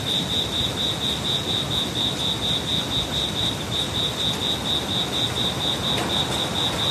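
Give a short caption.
Crickets chirping: a steady, high-pitched, evenly pulsing trill.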